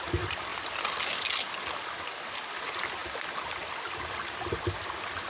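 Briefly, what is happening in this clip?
Shallow ditch water running and trickling, with splashing and sloshing as bare hands grope through the water and mud of the bank to catch fish by hand.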